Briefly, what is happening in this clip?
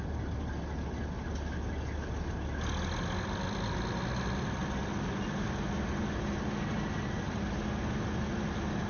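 Bizon Z056 combine harvester running close up, its six-cylinder diesel engine and machinery making a loud, steady drone.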